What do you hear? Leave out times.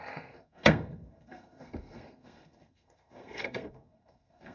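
Clicks, knocks and scraping of metal parts and a screwdriver being handled on a washing machine's drive motor mount as the motor is refitted. They come in several short bursts with quiet gaps.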